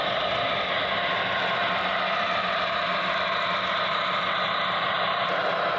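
Simulated diesel engine sound from the onboard Proto-Sound 3.0 speaker of an O-scale MTH NW-2 switcher model as the locomotive runs, a steady engine drone. Near the end the low rumble drops away.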